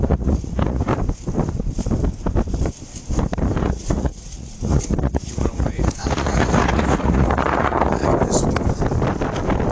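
Wind buffeting the microphone in loud, uneven gusts.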